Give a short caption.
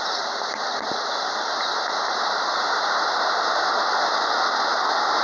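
Approaching freight train hauled by an electric locomotive: a noise of wheels on rail that grows steadily louder.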